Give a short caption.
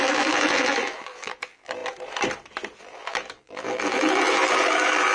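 A small power tool cutting into the unbreakable plastic body shell of a Traxxas X-Maxx, running in two stretches.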